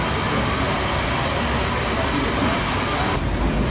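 Steady background noise of a hall with faint, indistinct voices. Near the end it changes abruptly to a duller rumble, and there is a low thump.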